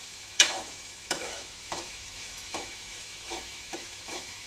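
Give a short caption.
Chopped onion and tomato frying in a metal kadai with a steady light sizzle.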